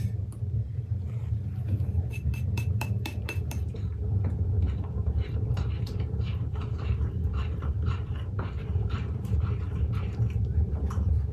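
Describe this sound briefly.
Hands mixing flour and egg into dough in a glass mixing bowl: light taps and clinks against the glass.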